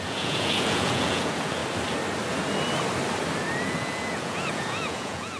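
Sea waves washing, a steady rush of surf noise, with a few faint high chirping calls over it in the last couple of seconds as it fades.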